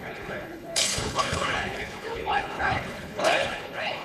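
Swords striking during a fencing exchange: two sharp clashes, about a second in and again near the end, with dull thuds of footwork on the mat and voices in between.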